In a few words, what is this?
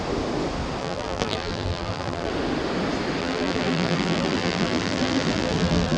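ocean waves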